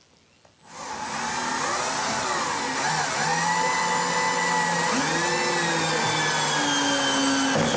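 Cordless drill driving a lag bolt through a TV wall-mount bracket into a wooden stud. The motor starts about half a second in and runs steadily for about seven seconds, its pitch dipping and recovering a few times as the bolt takes up load, then stops shortly before the end.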